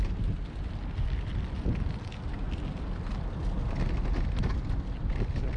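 Gusting wind buffeting the microphone of a camera on a moving bicycle, a heavy low rumble with many short crackles and clicks over it.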